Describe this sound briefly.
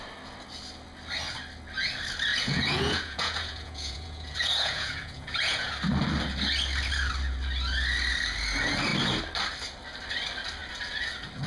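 Micro RC truck's small electric motor and gears whining in short bursts, the pitch rising and falling as it is throttled up and down.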